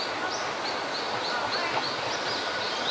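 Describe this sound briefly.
Forest ambience fading in: songbirds calling, one singing a run of short, high, repeated notes, over a steady faint hiss.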